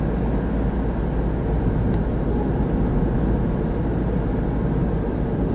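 Steady engine and tyre noise of a car driving along a road, heard from inside the cabin.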